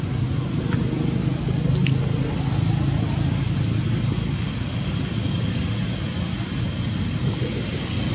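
Steady low outdoor background rumble, with a brief thin high tone about two seconds in and a few faint clicks.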